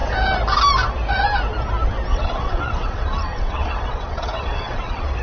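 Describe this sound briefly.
A large flock of common cranes calling.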